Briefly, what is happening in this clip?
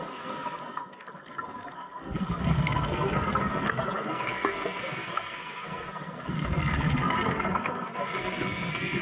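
Scuba diver breathing through a regulator underwater: hissing inhalations alternating with rumbling bursts of exhaled bubbles, several breaths in a row.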